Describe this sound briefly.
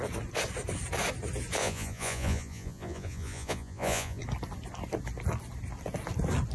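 French bulldog snuffling with its nose pushed into a blanket.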